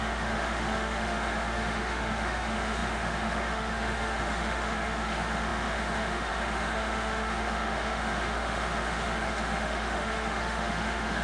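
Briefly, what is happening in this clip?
Truck-mounted core drilling rig running steadily under power, an even engine hum with mechanical rattle, as the drill sweeps (clears) the borehole.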